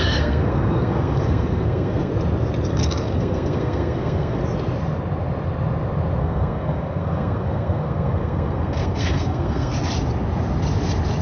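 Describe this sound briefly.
A steady low drone throughout.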